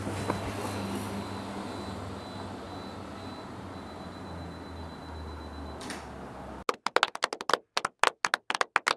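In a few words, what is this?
clicks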